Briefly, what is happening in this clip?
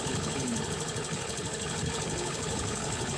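Honda Click 150i scooter's single-cylinder four-stroke engine running steadily at an even speed.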